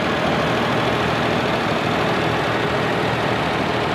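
A vintage John Deere 420 tractor's two-cylinder engine running steadily as the tractor drives slowly past.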